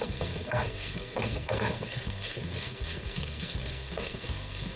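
Diced chicken and onion sizzling in butter in a frying pan while a wooden spoon stirs and scrapes it, with a few sharp knocks of the spoon against the pan, mostly in the first two seconds.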